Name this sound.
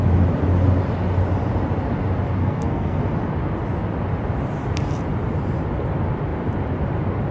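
vehicle noise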